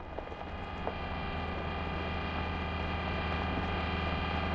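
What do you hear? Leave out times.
A steady mechanical-sounding humming drone with several high whining tones over a low hum.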